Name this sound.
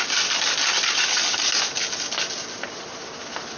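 soup mix packet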